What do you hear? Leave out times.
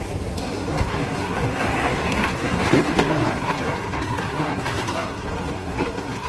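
Mobile jaw and impact rock crushers running and crushing stone into aggregate: a loud, steady mechanical din, with a brief louder burst of noise late on.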